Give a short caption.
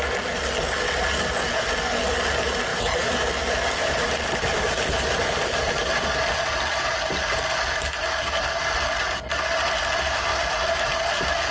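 Hand-cranked coffee grinders with conical steel burrs grinding beans.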